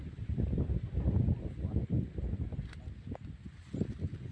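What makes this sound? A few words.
microphone noise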